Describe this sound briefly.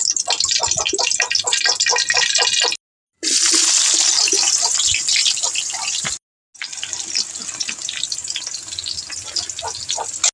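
Fish heads being rinsed by hand, with water splashing and dripping in many short splashes.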